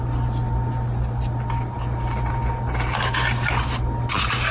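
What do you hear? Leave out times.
Hands handling a thin plastic cup and threading a nylon cord wick through a hole in its bottom: scattered light clicks and crinkles over a steady low hum.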